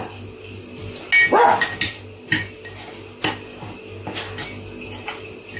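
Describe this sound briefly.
A metal spoon clinks and scrapes against a glazed ceramic mortar while powdered plants are stirred and pressed into a soap paste, over a steady low hum. A few louder short sounds stand out.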